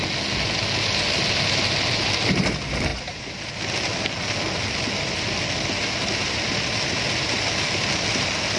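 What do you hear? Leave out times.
Heavy downpour falling on a car's roof and windshield, heard from inside the cabin as a steady, loud hiss of rain.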